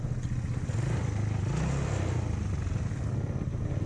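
Hammerhead GTS 150 go-kart's 150 cc single-cylinder engine running steadily, with a brief rise in revs about two seconds in.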